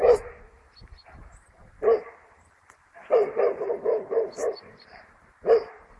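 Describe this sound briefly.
Dog barking.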